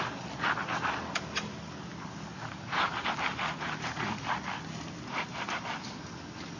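Baby macaque scrambling over stone steps: several short, scratchy bursts of noise in clusters, with a couple of sharp clicks about one and a half seconds in.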